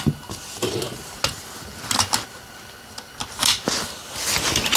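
Metallic clicks and clacks of loading a bolt-action rifle: a cartridge pressed into a detachable box magazine and the magazine handled into the rifle, with a sharper cluster of clicks near the end.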